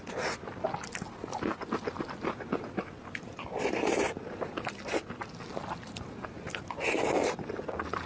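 Close-miked eating sounds: wet chewing and mouth clicks as soft braised pork and soupy rice are eaten from a wooden spoon, with louder slurping bursts about four seconds in and again around seven seconds.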